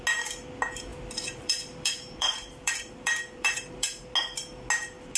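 Metal spatula tapping repeatedly against a ceramic plate, about two to three sharp clinks a second, each with a brief ringing tone, as powder is knocked off the plate into a sieve.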